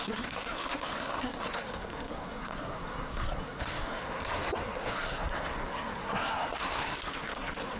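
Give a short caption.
Small mountain creek flowing over a gravel bed, a steady rush and burble of water.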